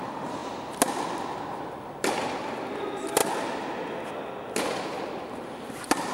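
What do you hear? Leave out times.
Tennis rally.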